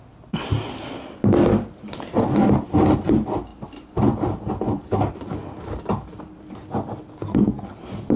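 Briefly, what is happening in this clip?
Irregular knocks, thumps and rubbing as carpeted cat tree parts are handled and fitted together during assembly.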